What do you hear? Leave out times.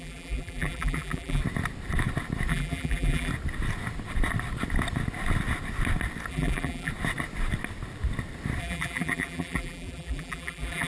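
Footsteps crunching on a gravel path, with wind buffeting the body-worn camera's microphone and irregular knocks and scuffs throughout.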